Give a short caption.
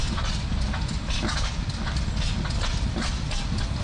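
An old engine running at a slow idle.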